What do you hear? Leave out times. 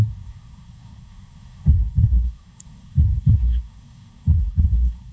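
A slow heartbeat sound.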